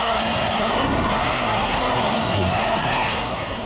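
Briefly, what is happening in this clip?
Motors and propellers of a 250-size FPV racing quadcopter whining in flight, several pitches sliding up and down together as the throttle changes.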